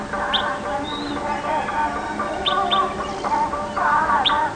Nullatanni, Munnar, Kerala, India - dawn Munnar - over the valley 3
dawn Munnar - over the valley part 3. All the Dawn Munnar parts are recorded in one piece, but to cut them in peaces makes it easier to handle.
Munnar is situated in a lustfull green valley surrounded by tes bushes. Munnar istself is a rather small and friendly town. A pleasant stay is perhaps not garanteed, but most likely.